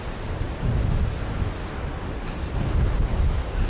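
Gusty sea wind buffeting the microphone, with a low rumble that swells twice, over the wash of surf breaking on the rocks.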